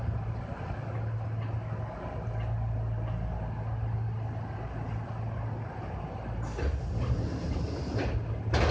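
Kintetsu 6020 series electric train running, heard from the cab: a steady low running hum, with two short rushing, hissing bursts near the end.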